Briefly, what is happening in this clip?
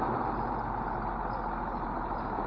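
Heavy dump truck's diesel engine running as the loaded truck creeps forward at low speed.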